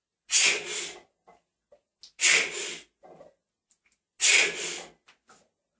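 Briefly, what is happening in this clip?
A lifter's forceful breathing during a heavy bench-press set of 138 kg.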